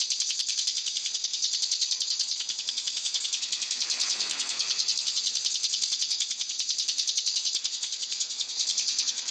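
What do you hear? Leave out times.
Caged bar-winged prinia (ciblek) singing a fast, unbroken, high-pitched trill.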